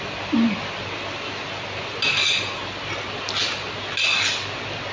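A metal spoon scraping and clinking against a plate of rice while eating, three short strokes in the second half. Near the start there is a short, low hummed "mm" that falls in pitch.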